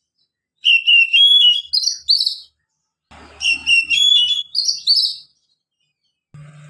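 Male Oriental magpie-robin singing: the same short whistled phrase, stepping upward in pitch, repeated three times, the first starting about half a second in.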